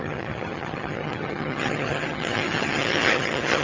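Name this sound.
engine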